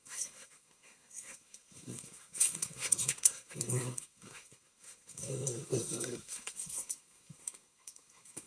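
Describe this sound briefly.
Dogs growling as they tug and wrestle over a stuffed toy.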